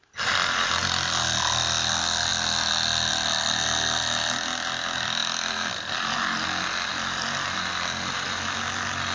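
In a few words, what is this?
reciprocating saw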